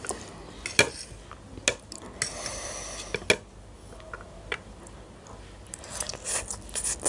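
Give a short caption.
Close-up chewing of masala Maggi noodles, mixed with a metal fork clinking and scraping against a ceramic plate in many sharp, irregular clicks.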